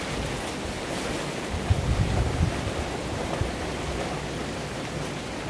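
Young wild boar rooting and feeding in weeds and leaf litter: a steady rustling noise, with a few soft low thumps about one and a half to two and a half seconds in.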